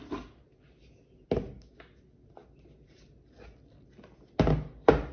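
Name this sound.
blender pitcher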